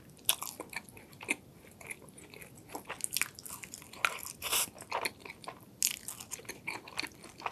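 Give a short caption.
Biting and chewing a crisp, flaky laminated pastry.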